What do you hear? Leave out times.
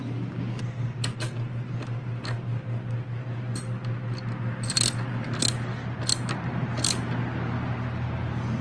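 Scattered small metallic clicks and clinks as cable ring terminals and nuts are handled and fitted onto a winch's terminal posts, over a steady low hum.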